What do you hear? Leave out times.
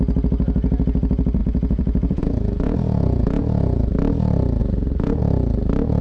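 Bajaj Pulsar RS200's single-cylinder engine idling steadily through an aftermarket Akrapovic-branded slip-on silencer with no dB killer fitted.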